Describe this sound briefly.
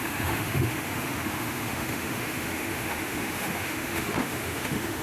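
Steady rushing noise, with a few dull knocks as a net bag of live shrimp hung from a bamboo pole is set down on plastic crates.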